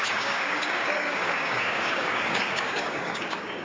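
An audience applauding: a dense, steady patter of many hands clapping that eases off slightly near the end.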